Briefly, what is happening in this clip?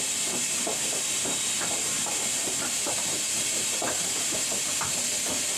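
Front-loading washing machine in its heated main wash.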